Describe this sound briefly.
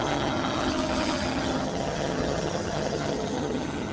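British Airways Airbus A319 jet on final approach.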